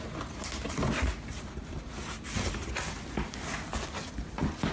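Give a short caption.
A cardboard shipping box being opened by hand: tape pulled along the flaps and the cardboard flaps bent back, heard as about ten scattered sharp taps and scrapes with light rustling between them.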